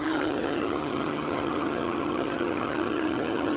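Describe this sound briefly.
Yamaha 9.9 hp four-stroke outboard running steadily under way, a constant engine hum over a rush of wind and water.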